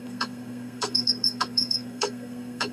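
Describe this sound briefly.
Newly hatched Fife canary chick begging.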